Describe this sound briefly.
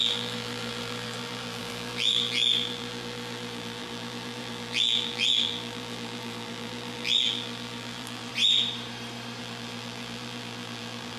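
A bird chirping.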